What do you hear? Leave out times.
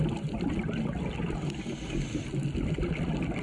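Scuba regulator bubbles heard underwater.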